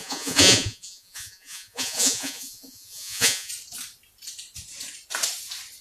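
Things being shifted and set down inside a cardboard box while it is packed: a loud knock about half a second in, then a few softer knocks and rustles.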